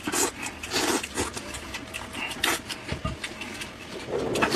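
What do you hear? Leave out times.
Close-up chewing and lip-smacking on braised sheep head meat, with irregular crackling and clicking as gloved hands tear the meat and skin off the head. A faint steady hum runs underneath.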